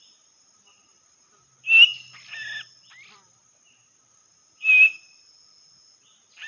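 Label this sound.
bird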